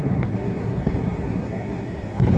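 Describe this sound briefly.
Aerial fireworks display.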